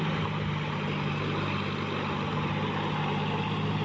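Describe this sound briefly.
John Deere 5045D tractor's three-cylinder diesel engine running under load as the cage-wheeled tractor churns through paddy-field mud.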